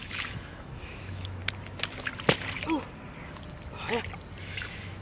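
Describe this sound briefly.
Water sloshing and splashing around a person's legs as they move in shallow river water. Several short wordless 'oh'-like sounds come through, along with a few sharp clicks.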